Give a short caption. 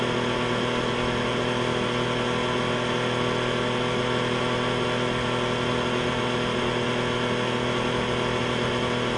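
Triumph Street Triple RS's 765 cc inline three-cylinder engine running through its stock exhaust at steady, unchanging revs while the motorcycle cruises, heard from the rider's seat over a steady hiss of wind.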